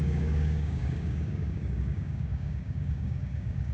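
Motorcycle engine running close by with a loud, deep, steady rumble. The rumble turns rougher and less even after about a second and a half.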